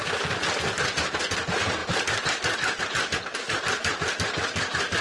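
The 3D-printed openDog V3 quadruped robot dog walking on carpet: quiet, rapid clicking and tapping from its stepping feet and motor-driven leg joints, several clicks a second.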